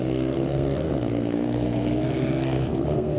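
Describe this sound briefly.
Dirt-track racing motorcycle engine heard up close from the rider's helmet, running hard, its pitch rising and falling over and over as the throttle is worked through the turns.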